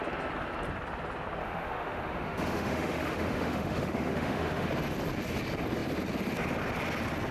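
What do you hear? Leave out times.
Piston engine of a single-engine propeller plane running steadily on the airport ramp.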